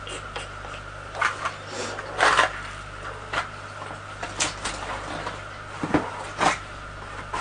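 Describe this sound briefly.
Scattered small knocks, taps and rustles of objects being picked up and moved by hand, with a faint steady hum underneath.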